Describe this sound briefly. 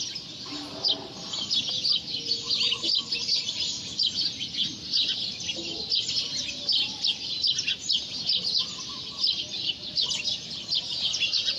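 Birds chirping continuously: a dense, irregular stream of short, high chirps, many overlapping.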